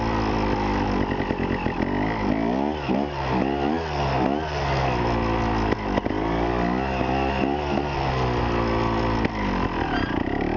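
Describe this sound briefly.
Trials motorcycle engine revving up and down as the bike is ridden.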